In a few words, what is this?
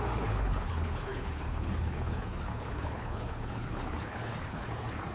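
wind noise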